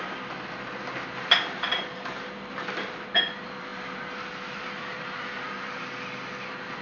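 Small remote-controlled wheelchair prototype's drive motors running with a steady faint hum as it drives. Two sharp metallic clinks that ring briefly, about a second in and again about two seconds later, as it knocks against the metal obstacles.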